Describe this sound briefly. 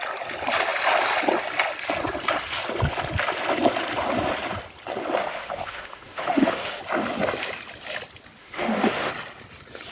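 Shallow pond water sloshing and splashing in irregular surges as a man wades through it and works a cast net, throwing it and hauling it back in.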